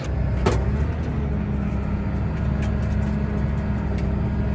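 Bateman self-propelled crop sprayer's diesel engine running steadily as the machine drives across the field, with a single sharp click about half a second in.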